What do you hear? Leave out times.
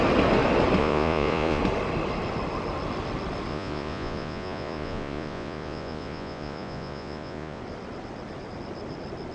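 Taiwan Railway TEMU2000 Puyuma tilting electric train passing at speed.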